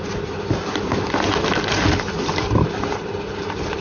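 Handling of a cardboard shipping box and the clear plastic bag inside it as a packaged nail kit is lifted out: scattered soft taps and light rustles.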